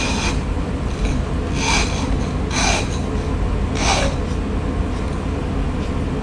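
Small file rasping at a notch in a wooden guitar brace, about five short separate strokes with pauses between them, over a steady low hum.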